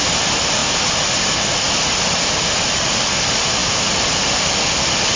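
Steady rushing hiss of a small waterfall, even and unchanging.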